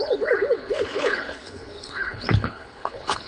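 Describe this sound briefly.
Birds calling: a series of short, repeated arching chirps.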